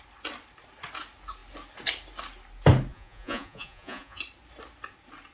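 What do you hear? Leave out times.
A person chewing a mouthful of food: irregular crunches and wet smacks.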